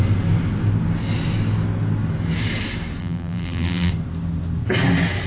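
A man breathing audibly between lines, about five breaths in a row, over a faint low steady hum.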